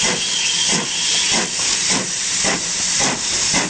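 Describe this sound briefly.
Ivatt Class 2 2-6-0 steam locomotive hissing loudly and steadily with escaping steam.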